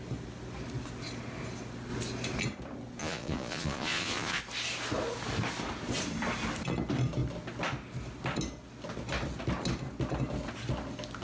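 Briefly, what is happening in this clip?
Aluminium Shovelhead cylinder head and lower rocker box being worked onto the head studs and onto each other on a bench: irregular metal clinks, knocks and scraping of aluminium parts.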